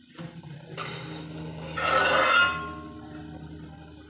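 A metal spatula scraping once across the inside of a metal kadai, a short rising scrape about two seconds in, over a faint low hum.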